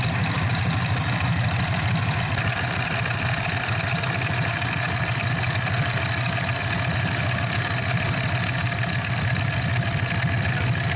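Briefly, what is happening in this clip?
Vintage stationary engines running steadily at idle.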